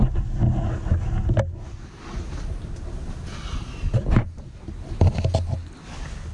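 Rumbling handling noise from a camera being carried and moved about, with a few sharp knocks and scrapes on rock in the middle of the stretch.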